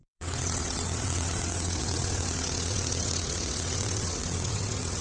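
Sonalika tractor's diesel engine running steadily, heard up close at the open engine bay. It cuts in about half a second in.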